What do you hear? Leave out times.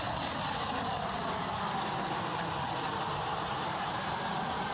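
Airplane engine noise: a steady, loud rushing with a slow whooshing sweep that dips in pitch and climbs back, like a plane passing overhead.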